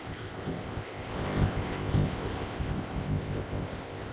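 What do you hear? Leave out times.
Wind buffeting the microphone in irregular gusts over the steady rumble of the Airbus Beluga XL's Rolls-Royce Trent 700 jet engines at taxi power.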